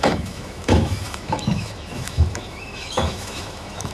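Plastic wheelie bin being unlatched and its lid opened with a metal snake hook: about five separate knocks and clunks of plastic and metal, the loudest about a second in.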